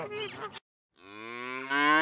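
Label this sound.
cow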